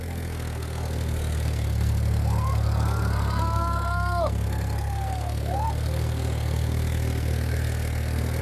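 Powertrac Euro 50 tractor's diesel engine running steadily under load as it tries to pull its mud-stuck trailer free. A long drawn-out call rises, holds and falls about two and a half seconds in, with a shorter one about five and a half seconds in.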